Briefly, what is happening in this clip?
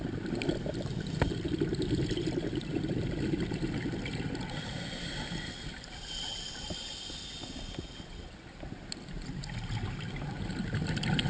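Scuba diver breathing through a regulator underwater: a short hiss on each inhale.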